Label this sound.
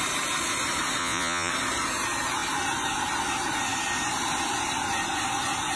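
hair dryer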